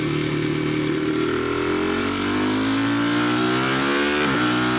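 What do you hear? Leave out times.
KTM Duke 390's single-cylinder engine with a decat exhaust, heard from on board while riding. The engine note rises and falls with the throttle, dipping sharply and recovering several times.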